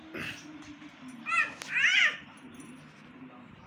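Two short, loud, high-pitched vocal calls about half a second apart, each rising and falling in pitch, with a sharp click between them, over a low steady background murmur.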